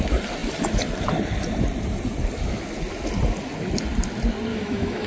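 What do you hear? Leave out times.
Wind buffeting the microphone outdoors: a steady low rumble with scattered small clicks.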